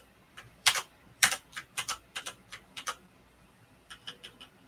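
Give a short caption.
Computer keyboard keys clicking in irregular runs, likely shortcut presses while working in drawing software.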